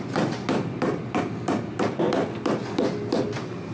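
Hand hammer striking the sole of a boot held upside down, a steady run of about three blows a second that stops a little after three seconds in.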